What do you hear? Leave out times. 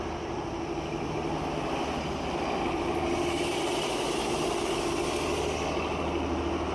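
Road traffic going by: motor vehicles passing over a steady low engine hum.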